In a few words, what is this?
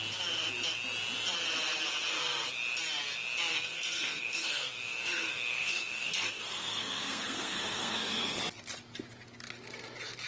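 rotary tool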